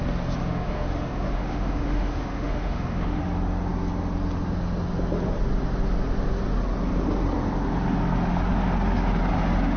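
A motor vehicle engine running with a steady low hum, with a brief click about nine and a half seconds in.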